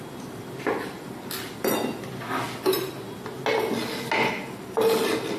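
Chef's knife knocking and scraping on a wooden cutting board while chopping tomatoes and sweeping the pieces into a bowl: about six sharp knocks roughly a second apart, the later ones with a short ring.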